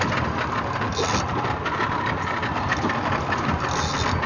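Large saltwater spinning reel clicking and ratcheting steadily as a hooked dorado is fought, over the low steady running of the boat's outboard engine.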